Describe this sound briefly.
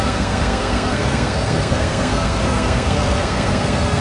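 Steady machine drone of bakery equipment.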